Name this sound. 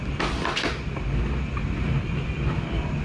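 eating snacks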